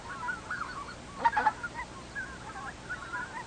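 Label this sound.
goose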